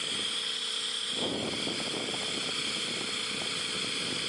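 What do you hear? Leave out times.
Homemade five-rotor micro Tesla turbine running on compressed air: a loud, steady high whine over the hiss of the air jets.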